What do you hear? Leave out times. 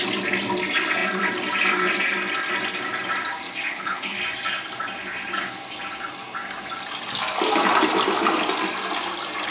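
Vintage Kohler Bolton toilet flushing.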